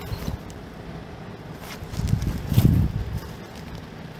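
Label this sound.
outdoor ambience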